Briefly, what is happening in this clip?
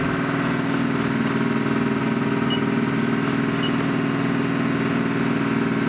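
Haas SL-30T CNC lathe running under power: a steady mechanical hum.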